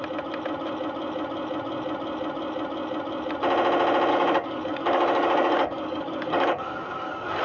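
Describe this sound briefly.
Heng Long RC tank sound unit playing a diesel engine idle through its small speaker, with short bursts of small electric gear motors whirring.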